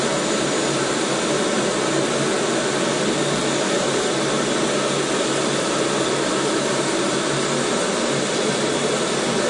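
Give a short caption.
AMT Pegasus model turbojet engine running with a high whine over a steady roar.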